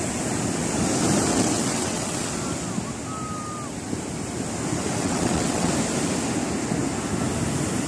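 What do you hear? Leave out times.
Surf breaking and washing up a sandy beach.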